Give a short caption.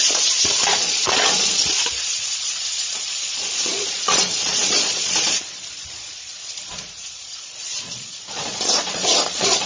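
Chopped onions tipped into hot oil in a steel kadai, sizzling loudly at once.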